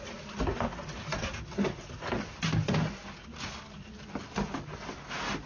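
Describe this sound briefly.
Cardboard packaging being handled: scattered rustles, scrapes and knocks as a boxed speaker is lifted out and turned over.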